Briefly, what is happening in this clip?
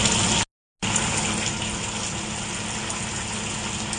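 Chicken adobo simmering in its soy-and-vinegar braising liquid in a frying pan: a steady, quiet bubbling with a low hum underneath.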